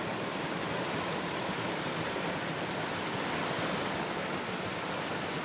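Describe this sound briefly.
Steady rush of flowing water, like a stream.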